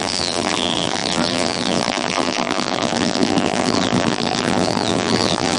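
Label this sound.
birds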